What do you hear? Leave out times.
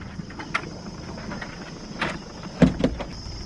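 Several knocks and thumps on the boat as a freshly caught catfish is handled.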